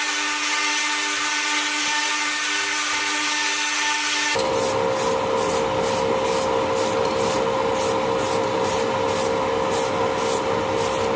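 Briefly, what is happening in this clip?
Rotary tool with a small burr grinding the cast iron of an antique spirit-stove stand, a steady high whine.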